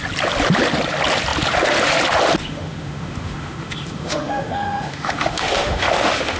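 Pond water splashing and sloshing as a person wades through a shallow lily pond, cutting off suddenly about two and a half seconds in; then softer rustling of grass and waterlily stems.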